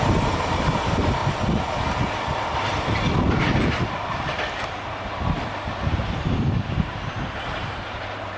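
Freight train of container wagons rolling away along the track, its wheels thumping and clattering over the rails, fading steadily as the train recedes.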